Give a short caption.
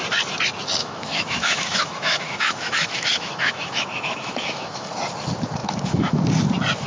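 Staffordshire bull terrier panting in quick, short breaths as it plays with a stick.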